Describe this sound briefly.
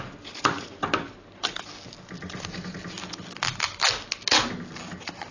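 Black Velcro hook-and-loop strap being ripped apart and pressed together, with rasping rips and handling rustles.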